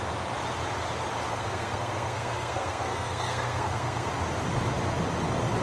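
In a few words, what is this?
diesel train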